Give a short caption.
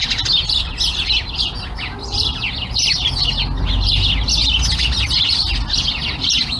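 Songbirds singing.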